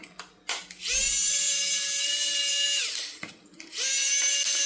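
Sequre electric precision screwdriver's small motor whirring as it unscrews small screws: two runs of about two seconds each, each a steady whine that winds up at the start and winds down at the end.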